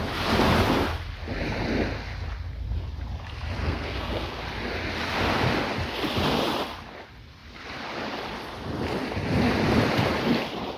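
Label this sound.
waves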